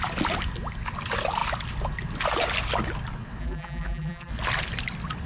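Water sloshing and splashing in four short bursts, over a steady low rumble.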